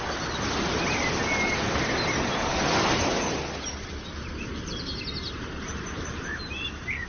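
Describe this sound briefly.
Outdoor nature ambience.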